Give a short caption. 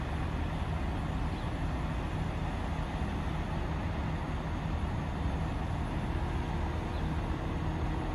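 Mobile crane's engine running steadily, a constant low rumble with a steady hum.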